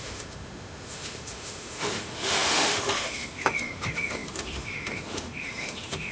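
A short rustling hiss and a few light metallic clicks as the rear differential's ring gear and parts are turned by hand. Then a bird chirps several times in a row, in short warbling notes.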